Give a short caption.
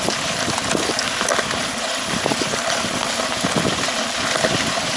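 Bicycle riding over a sandy, gritty dirt track: tyres crunching on sand with scattered clicks and rattles from the bike.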